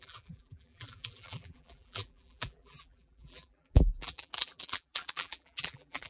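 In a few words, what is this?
plastic parts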